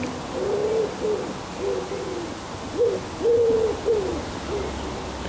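Low cooing calls of a bird: soft single-pitched notes in a few short phrases, with a longer note in the middle of the last phrase.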